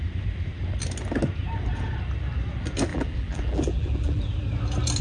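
A few short animal calls and clicks over a low steady hum.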